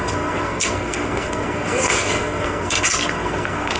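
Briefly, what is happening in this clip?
Metal forks and spoons clinking and scraping on ceramic plates while eating, in scattered short clicks with a few bunched together.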